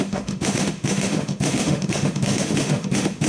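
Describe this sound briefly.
1930s Corona Standard manual typewriter being typed on at a steady pace.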